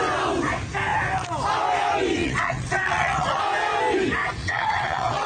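A crowd of marching protesters shouting slogans together, many voices loud and continuous.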